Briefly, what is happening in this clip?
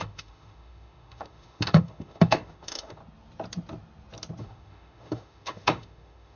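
Scattered metallic clicks and taps as a socket on an extension works the rear strut's top-mount nuts.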